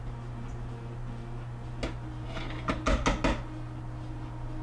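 Metal ladle knocking against the colander and food processor bowl while scooping dry yellow split peas: one knock about two seconds in, then a quick run of four or five knocks about a second later.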